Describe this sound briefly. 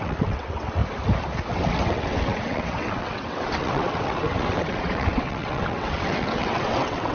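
Small lake waves washing up and breaking on a sand beach.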